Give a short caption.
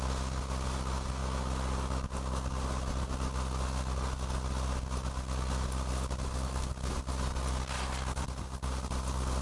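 Fiat 500 Abarth's 1.4-litre turbocharged four-cylinder, fitted with a catless downpipe and a Ragazzon cat-back exhaust with twin mufflers, heard from inside the cabin: a steady drone while cruising at low revs.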